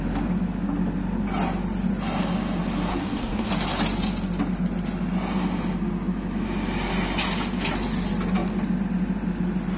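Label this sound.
diesel engine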